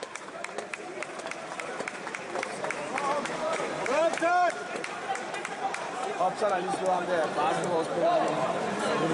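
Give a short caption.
Spectators' voices in a sports hall.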